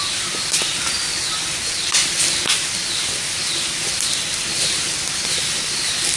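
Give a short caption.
Wood fire of dry sticks crackling, with a few scattered sharp pops.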